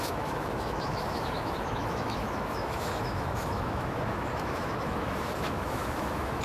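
Steady rush of wind and river water, with faint, short, high bird calls scattered through it and a brief click just after the start.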